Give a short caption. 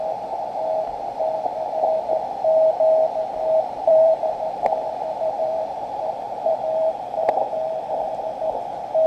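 Morse code (CW) received on the 40-metre band by a SunSDR2 DX software-defined radio and played through a laptop speaker: a single steady tone keyed on and off over receiver hiss.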